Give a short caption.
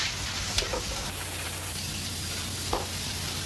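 Steady hiss with a low hum underneath and a few scattered clicks and crackles.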